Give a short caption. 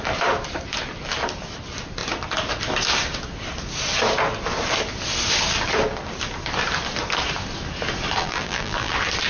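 A black film-holder envelope rustling and crinkling in the hands as a large-format film holder is slid into it and the envelope is folded over, with a few light clicks and knocks.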